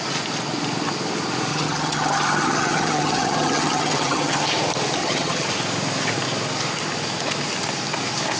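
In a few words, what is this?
voices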